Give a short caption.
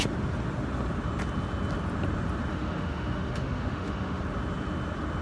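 Steady low rumble of road traffic.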